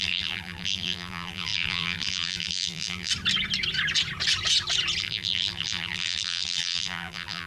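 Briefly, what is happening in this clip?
A flock of budgerigars chattering continuously in an aviary: fast, overlapping warbles, chirps and squawks, with a few brief lulls.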